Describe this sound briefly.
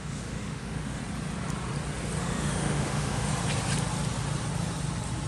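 Road traffic.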